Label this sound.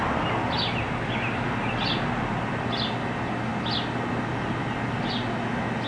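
bird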